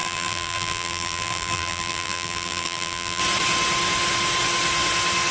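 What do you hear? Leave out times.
Cordless drill with a quarter-inch bit boring into a drywall ceiling.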